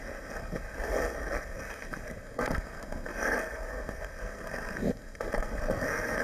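Snowboard edges scraping over packed snow in swells about once a second, with wind on the microphone. A sharp knock about two seconds in is the loudest sound, and a smaller knock comes near the end.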